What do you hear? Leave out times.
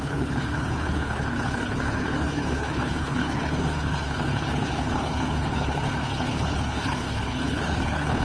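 John Deere 5075E tractor's diesel engine running steadily as it works the front loader.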